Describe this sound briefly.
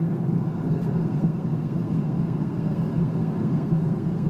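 Steady low-pitched cabin noise of an airliner in cruising flight: engine and airflow rumble with no breaks.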